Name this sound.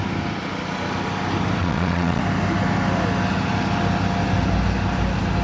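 engine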